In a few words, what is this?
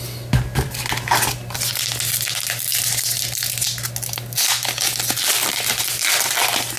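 card pack wrapper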